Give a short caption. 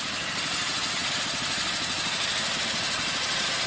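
Anzani Iron Horse two-wheeled walking tractor's engine running steadily as it pulls a single-furrow plough, with a fast, even beat. It cuts in abruptly a moment in.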